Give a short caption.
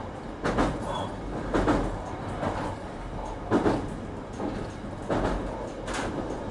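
Inside a JR Kyushu BEC819 DENCHA battery electric train carriage.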